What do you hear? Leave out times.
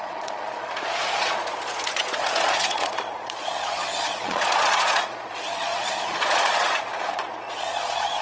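Eco Log forestry harvester's diesel engine running steadily, dipping slightly under load.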